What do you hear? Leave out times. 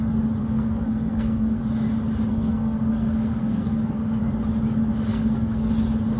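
Steady low hum with a constant droning tone over a low rumble, the room's background noise, with a few faint soft ticks scattered through it.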